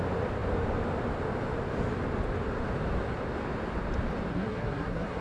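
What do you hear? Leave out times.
Steady city ambience of traffic hum and wind noise on an open rooftop.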